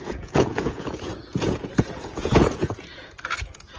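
Cardboard box of lift-kit parts being handled and shifted on concrete, giving a series of irregular hollow knocks and thumps.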